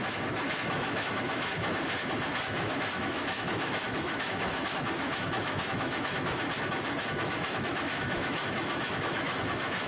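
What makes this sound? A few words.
drums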